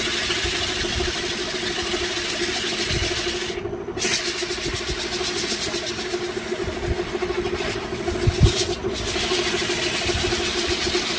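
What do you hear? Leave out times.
Electric wood lathe running with a steady hum while sandpaper is pressed by hand against the spinning turned workpiece.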